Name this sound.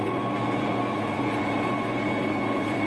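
tractor engine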